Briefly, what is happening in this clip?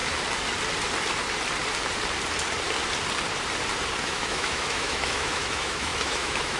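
Steady rain falling: a constant hiss with scattered sharper ticks of individual drops striking surfaces.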